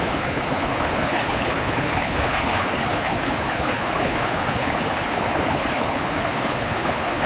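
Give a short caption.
Heavy rain pouring in strong wind: a steady, even rushing hiss that holds unchanged throughout.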